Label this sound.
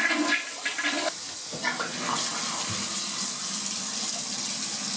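toilet flush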